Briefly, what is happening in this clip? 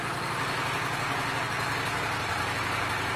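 Honda Shadow 750 Spirit's V-twin engine idling steadily through its stock chrome exhaust.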